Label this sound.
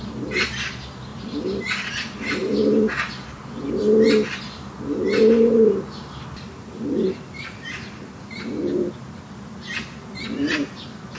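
pigeon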